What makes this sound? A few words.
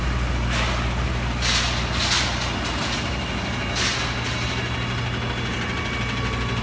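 truck engine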